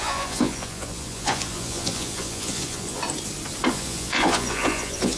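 Irregular light knocks and clicks of people handling things in a room, with objects set down on a wooden table. The busiest cluster comes about four seconds in.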